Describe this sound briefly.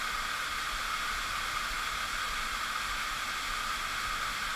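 Steady rush of an underground waterfall pouring into a deep cave pool.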